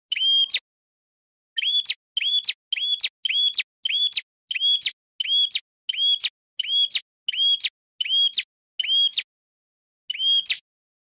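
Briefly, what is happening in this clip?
Prinia (prenjak) calling.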